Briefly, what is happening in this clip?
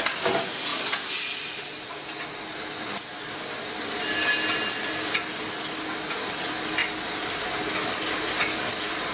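Wire mesh panel welding machine running: frequent short clanks and knocks of the welding and mesh-pulling mechanism over a steady machinery noise.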